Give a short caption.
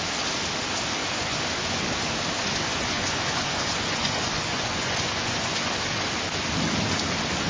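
Steady rain falling, with rolls of thunder that swell and fade several times.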